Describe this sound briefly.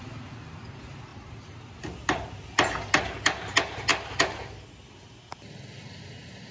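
Hammer blows in two quick runs.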